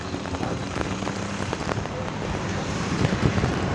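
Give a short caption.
Road traffic heard from a moving bicycle: cars and trucks going by close alongside.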